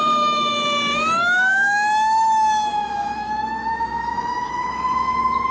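Fire truck siren wailing: a single loud tone that sags a little, swoops up about a second in, then climbs slowly higher.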